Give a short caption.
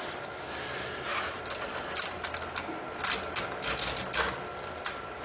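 A thin metal tool picking the lock of a brass doorknob.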